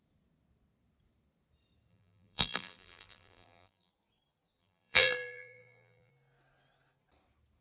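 Air rifle firing twice, about two and a half seconds apart: two sharp metallic cracks, the second ringing on briefly with a clang.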